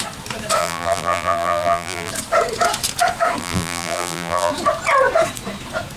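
Chicken clucking in a steady run of short notes, with louder calls about three and a half and four and a half seconds in. A few light clicks of a screwdriver on the carburetor's screws lie underneath.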